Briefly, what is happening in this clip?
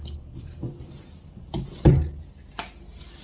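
Tarot cards handled on a tabletop: a series of short taps and slaps as a deck is squared and cards are set down.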